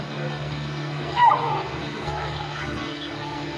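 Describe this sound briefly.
Francolin (Irani teetar) calling.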